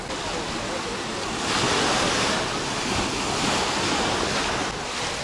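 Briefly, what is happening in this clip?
Small sea waves breaking and washing onto a sand beach.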